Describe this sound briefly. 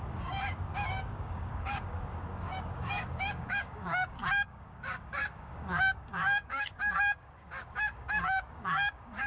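A flock of geese honking in flight: many short calls in quick clusters.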